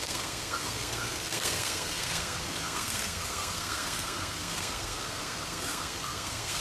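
Sparse rustling in dry fallen leaves: a few soft crunches, one every second or two, over a quiet woodland background.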